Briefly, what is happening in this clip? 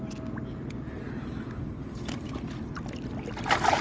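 Water sloshing and trickling around a small fishing boat while a wet fishing net is handled, with scattered light knocks and rustles.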